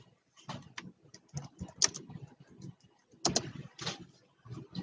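Irregular light clicking of a computer mouse and keyboard keys, with two louder clatters about three and a half and four seconds in.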